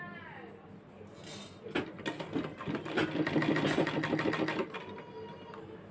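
Domestic sewing machine stitching for about three seconds, starting about one and a half seconds in, as a loose basting stitch is run through a blouse sleeve.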